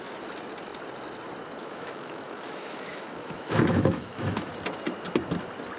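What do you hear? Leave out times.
Steady rush of river water and wind.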